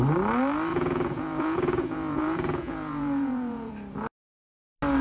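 Lexus IS sedan's engine revved through its exhaust: the pitch climbs quickly, holds high with a few small blips for about two seconds, then falls back. The sound cuts out completely for a moment near the end and comes back on another falling rev.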